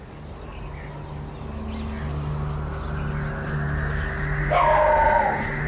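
An outdoor ambience fades in over a low steady hum and a slowly rising hiss, with faint short chirps. About four and a half seconds in, a single loud animal call lasting under a second stands out, most like a dog bark.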